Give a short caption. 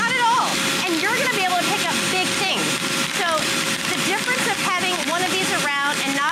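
Bissell Garage Pro wet/dry vacuum with a 12-amp motor running, its hose nozzle sucking up screws and sawdust from a wooden workbench.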